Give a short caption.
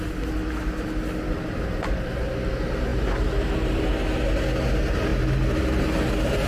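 A car approaching and passing close by.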